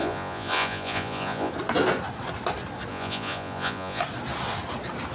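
Headlight-bulb packaging being handled and opened by hand: a sharp click about half a second in, then crinkling and scraping and a few lighter clicks.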